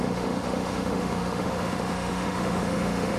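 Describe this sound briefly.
Corded electric drill running as it bores into the barn's old wooden siding.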